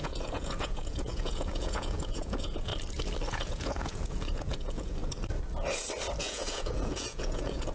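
Close-miked wet chewing of saucy rice, with many small sticky mouth clicks over a steady low rumble, while a wooden spoon scrapes and scoops through the rice in a ceramic bowl. A louder, noisier stretch comes about six seconds in.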